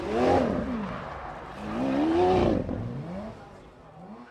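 Lamborghini Centenario Roadster's naturally aspirated 6.5-litre V12 being revved: two loud throttle blips that rise in pitch and fall back, then a smaller one. The sound fades out near the end.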